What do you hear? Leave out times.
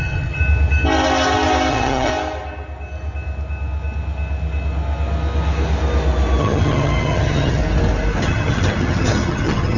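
A diesel freight train passing a grade crossing.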